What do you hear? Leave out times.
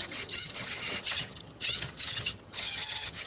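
LEGO Mindstorms NXT servo motors whining in quick bursts as the MindCuber robot's arm flips and its turntable turns the Rubik's cube. The pitch wavers within each move, with short pauses between moves.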